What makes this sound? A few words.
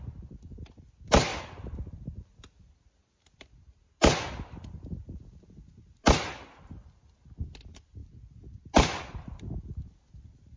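gunshot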